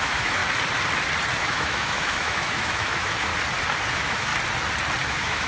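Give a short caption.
Steady rain falling on the shallow standing water of a flooded rice paddy, an even, unbroken hiss.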